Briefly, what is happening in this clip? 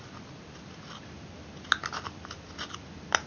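Thin metal spatula tool scraping and chipping pressed eyeshadow powder out of a palette's pans.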